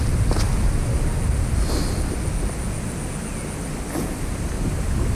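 Wind rumbling on the microphone, with a faint steady high whine above it and a light click about half a second in.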